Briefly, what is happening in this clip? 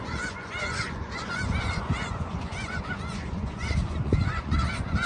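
A large flock of snow geese calling continuously, with many high honks overlapping into one steady clamour. A low rumble runs underneath.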